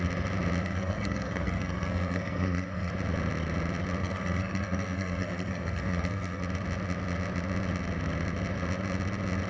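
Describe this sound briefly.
Blade 350 QX3 quadcopter's brushless motors and propellers, heard close from the camera on the drone: spinning steadily on the pad.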